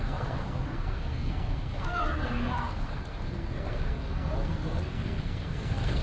Walking in the park, Many old people, Use a variety of different languages in conversation
Hsinchu County, Taiwan, 17 January 2017, ~11:00